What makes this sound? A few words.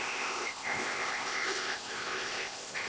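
jigsaw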